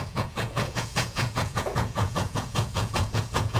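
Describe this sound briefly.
China Railways QJ class 2-10-2 steam locomotive working a heavy freight, its exhaust beats coming in a quick, even rhythm that grows louder as it approaches.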